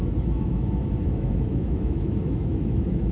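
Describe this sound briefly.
Steady rumble of an airliner's engines and airflow heard from inside the cabin in flight, with a faint steady whine over it.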